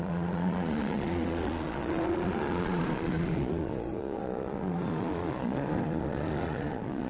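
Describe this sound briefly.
Several sports car engines passing along a street one after another, their pitch rising and falling repeatedly as the drivers rev and change gear.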